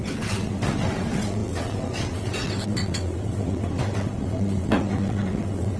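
Ceramic plates clinking and knocking on a countertop while fish is being floured, a scatter of short clinks with the sharpest about five seconds in. A steady low hum runs underneath.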